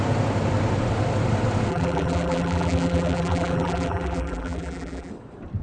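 Rolls-Royce Phantom II's straight-six engine idling steadily. The sound fades away over the last couple of seconds.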